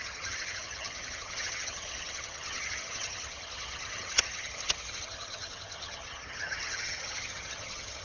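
Spinning reel being cranked steadily, its gears whirring as a hooked fish is reeled in, with two sharp clicks about four seconds in.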